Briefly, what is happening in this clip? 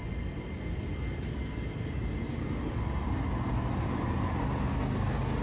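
City street traffic beside tram tracks.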